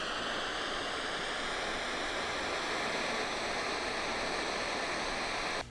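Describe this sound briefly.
MSR Pocket Rocket 2 canister stove burner running with a loud, steady hiss under a steel pot of water at the boil.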